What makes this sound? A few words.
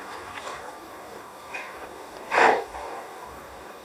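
fly line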